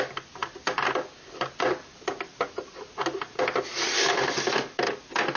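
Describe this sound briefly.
Hard plastic toy buckles clicking, knocking and scraping as they are pressed into the slots of a plastic storage box.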